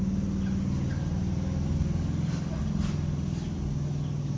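Low, steady hum of a running engine, its pitch shifting slightly about halfway through.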